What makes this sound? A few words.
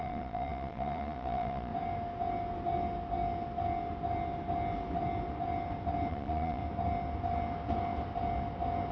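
platform warning beeper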